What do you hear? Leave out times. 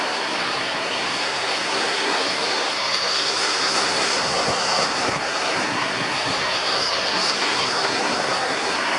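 Gulf surf washing steadily onto the beach, with wind on the microphone.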